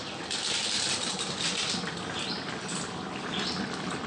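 Metal spatula scraping and clinking in a steel kadai as a thick chicken curry is stirred, with the gravy bubbling on the heat, in a series of short scraping strokes.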